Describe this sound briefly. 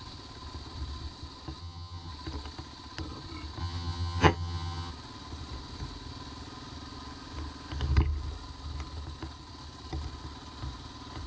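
Royal Enfield Himalayan's single-cylinder engine running at low speed over a rough dirt track, its rumble swelling and easing with the throttle. Several sharp knocks come from the bike jolting over bumps.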